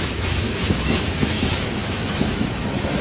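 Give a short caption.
Freight cars of a manifest train rolling past close by: a steady rumble of steel wheels on rail, with repeated clicking over rail joints and brief high wheel squeals now and then.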